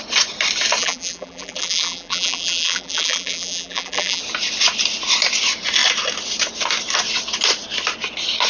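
Die-cut paper envelope being folded and creased by hand: quiet, crisp paper rustling and crackling in many short bursts, with one sharp click about seven and a half seconds in.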